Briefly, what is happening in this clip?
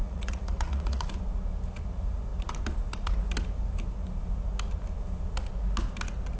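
Typing on a MacBook laptop keyboard: a run of irregular, soft key clicks over a low steady hum.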